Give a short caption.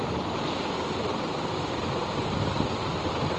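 Colored pencil scratching steadily across paper as an area of a drawing is shaded in, a continuous scratchy hiss.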